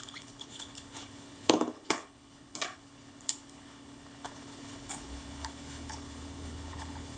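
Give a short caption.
Scattered small metallic clicks and taps of tools working a Retina I camera's shutter retaining ring in the lens mount, over a faint steady hum.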